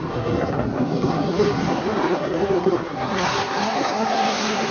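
Two drift cars sliding in tandem at high revs, engines held at a steady wavering pitch over the hiss and squeal of spinning, smoking tyres. In the second half the engine note shifts and a high-pitched whine rises twice.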